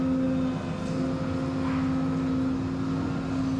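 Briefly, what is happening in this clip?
Volvo 235EL tracked excavator's diesel engine and hydraulics running steadily as the machine slews back and forth.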